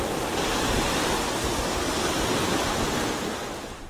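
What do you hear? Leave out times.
Steady rush of ocean surf mixed with wind.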